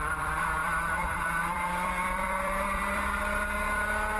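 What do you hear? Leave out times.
Racing kart's two-stroke engine at full throttle through a lap, its note climbing steadily as the kart accelerates along a straight.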